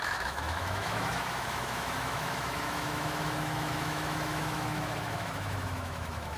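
Diesel railcar KiHa 2004's underfloor diesel engine, just started, revved by hand at the engine: the revs jump up suddenly, climb over about a second, hold, and ease back down near the end.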